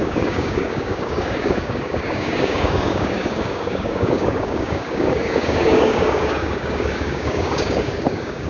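Wind buffeting the microphone of a moving vehicle, a steady rumble mixed with the engine and tyre noise of surrounding road traffic. A faint engine tone rises out of it for a moment about six seconds in.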